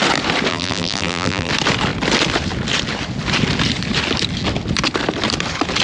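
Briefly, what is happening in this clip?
Brussels sprout leaves being snapped off the stalk by hand: many irregular sharp snaps amid crackling and rustling of leaves.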